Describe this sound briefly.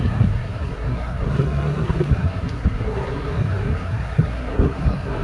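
Yamaha NMAX scooter under way, its engine running with a steady hum that comes and goes, under heavy wind rumble on the microphone.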